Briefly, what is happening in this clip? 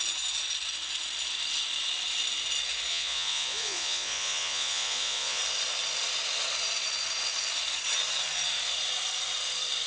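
Corded angle grinder with a cutting disc cutting through a masonry block: a loud, steady high whine with the grind of the disc in the stone.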